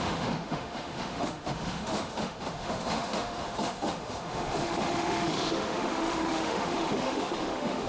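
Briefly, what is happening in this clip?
Bombardier Traxx locomotive hauling an international passenger train past at speed. A long string of coaches follows, their wheels clicking rapidly over the rail joints.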